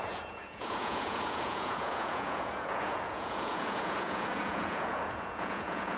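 Machine-gun fire in long automatic bursts, with short breaks about a second in and again around three seconds.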